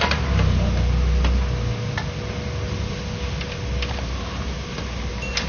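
Scattered plastic clicks and light knocks as hands work at the laser scanner unit inside an opened HP LaserJet 1010 laser printer, with a low rumble under some of them.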